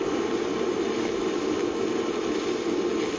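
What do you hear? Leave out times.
Lift-TIG welding arc burning steadily on steel, a continuous even rushing hiss.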